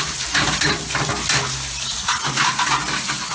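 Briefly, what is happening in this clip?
Small ice pellets falling with rain, a dense pattering of many tiny clicks.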